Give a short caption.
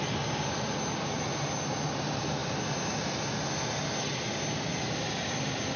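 Jet dragster's turbine engine running with a steady whine and rush.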